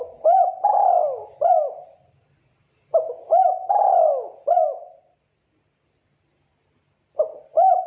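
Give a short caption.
Spotted dove cooing.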